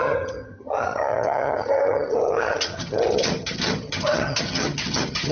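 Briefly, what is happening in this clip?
Dogs barking repeatedly in short, irregular bursts.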